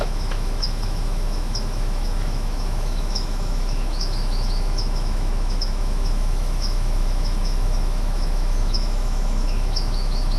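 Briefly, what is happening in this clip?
Outdoor ambience.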